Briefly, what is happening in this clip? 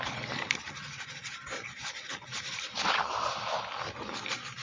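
Dry crumbled cement being scraped and scooped with a plastic bowl, poured and rubbed between the hands. The sound is a continuous gritty rasping crunch.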